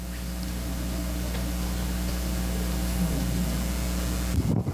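Steady electrical hum picked up by the room's microphone system while a handheld microphone is being handed over. Near the end the hum stops and a few handling knocks and bumps follow.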